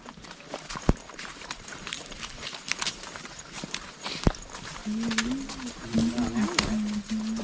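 Footsteps on a dry dirt and leaf-litter forest trail, with scattered light ticks and two sharp snaps, about a second and a half and four and a half seconds in. In the last couple of seconds a voice hums a low, steady note.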